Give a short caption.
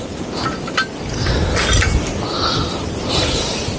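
A trail camera being unfastened from its bike-lock tree mount: a string of metal clicks and clinks with rustling of the strap and brush between them.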